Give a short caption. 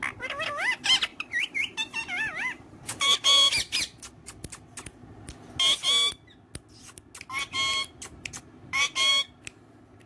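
Indian ringneck parakeets calling.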